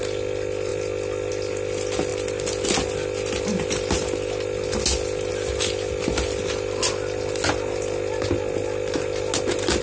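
A cardboard box being opened and handled: scattered rustles, scrapes and sharp knocks, the loudest about halfway through. Underneath runs the steady hum of an aquarium air pump.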